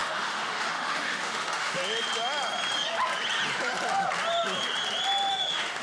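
Audience laughing and applauding: steady clapping throughout, with individual laughing voices and high calls rising over it from about one and a half seconds in.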